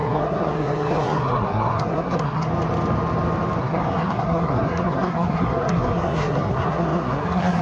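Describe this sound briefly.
Motorised tricycle (auto-rickshaw) engine running steadily on the move, heard from inside its open passenger cabin, its pitch drifting a little with speed.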